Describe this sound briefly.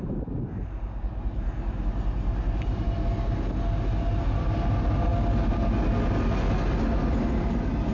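British Rail Class 56 diesel locomotive 56302 running light engine.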